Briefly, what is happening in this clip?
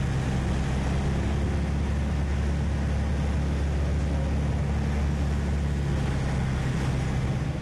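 Small propeller plane's engine and propeller running steadily, heard loud from inside the cabin.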